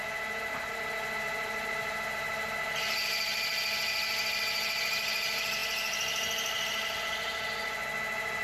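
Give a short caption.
CNC lathe turning a brass pin in a G71 roughing cycle: the spindle runs with a steady hum while the tool cuts with a high, hissing cutting noise.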